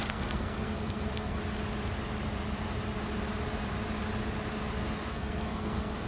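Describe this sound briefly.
Steady low engine rumble with a constant hum, from a running vehicle nearby, broken by a couple of sharp clicks.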